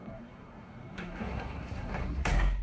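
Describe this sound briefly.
A sliding glass door being pulled shut.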